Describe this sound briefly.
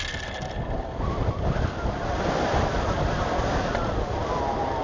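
Hang glider running launch.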